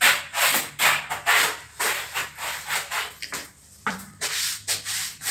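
Rhythmic scuffing, about two to three strokes a second, from someone walking across a tiled floor.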